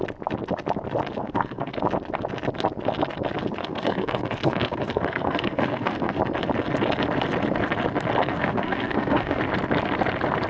Sound effects > Objects / House appliances
2. forma / shape
This sound has been edited and processed from the original recording.